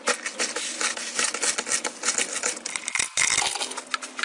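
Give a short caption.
Hands kneading and squeezing crunchy textured slime, giving dense crackling and popping, in several short clips that cut abruptly one to the next.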